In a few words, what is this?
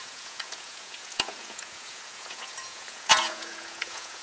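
deep frying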